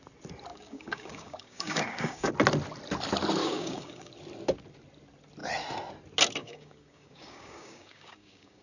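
Blue catfish thrashing and splashing at the surface as it is scooped into a landing net. The net frame and handle knock sharply against the boat several times as the net is lifted aboard.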